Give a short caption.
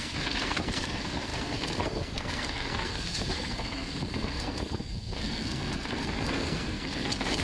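Wind rushing over the camera microphone and mountain bike tyres rumbling over a dirt trail on a fast descent, with scattered clicks and knocks from the bike over bumps.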